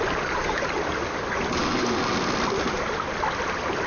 the trail of river Savasa. the place to walk with family in quarantine time